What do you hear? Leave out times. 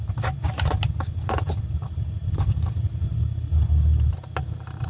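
Scattered small clicks and ticks of scissors snipping and of small hard plastic model parts being handled and fitted, over a steady low rumble.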